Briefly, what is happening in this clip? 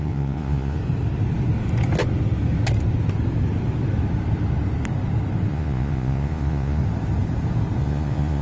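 A 2012 Ford F-150's engine idling steadily, heard from inside the cab.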